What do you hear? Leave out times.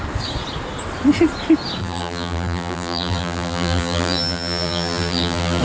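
Wind and rolling noise on the microphone from a moving bicycle.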